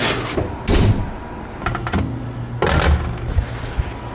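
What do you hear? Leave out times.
Baking trays and an oven door being handled: a string of clatters and knocks.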